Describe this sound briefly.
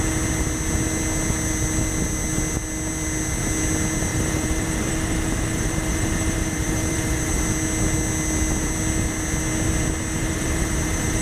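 Radio-controlled FPV plane's motor and propeller running at steady cruise, heard from on board over a constant rush of air.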